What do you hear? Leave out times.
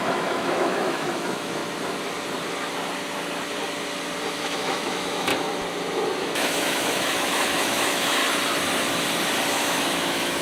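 Pressure washer running with a steady motor hum and a hissing jet of water sprayed onto a tractor. The hum and spray shift abruptly several times.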